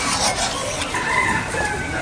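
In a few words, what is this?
rooster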